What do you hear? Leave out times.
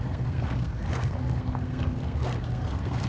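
Kayak on open water.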